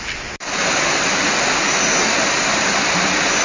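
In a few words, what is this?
stream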